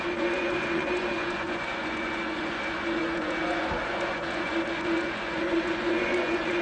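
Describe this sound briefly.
A steady machine drone: a constant motor hum over a rushing noise, holding the same pitch and level throughout.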